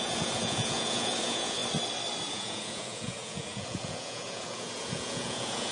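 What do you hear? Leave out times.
Parrot AR.Drone quadcopter's four electric rotors whirring steadily with a high hiss and a thin whine, swelling and fading as it flies.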